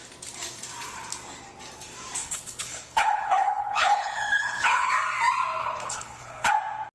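Dog barking and yelping in a kennel, loudest in a run of high yelps from about three seconds in, with two sharp knocks. The sound cuts off abruptly about a second before the end.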